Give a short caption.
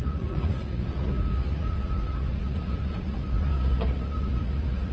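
Volvo wheel loader running as it works storm debris of logs and mud, its engine giving a steady low rumble.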